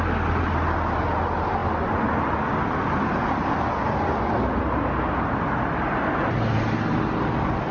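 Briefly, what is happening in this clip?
Continuous road traffic noise, with vehicles passing and a low engine hum under it for long stretches.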